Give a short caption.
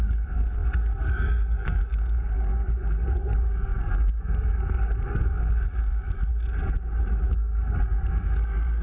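Steady low rumble of wind and vibration picked up by a camera riding on a fat bike over a snow-packed trail.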